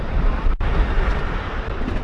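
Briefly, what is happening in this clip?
Ride-on miniature railway train running along its narrow track, a steady heavy rumble of the cars' wheels on the rails with wind buffeting the microphone.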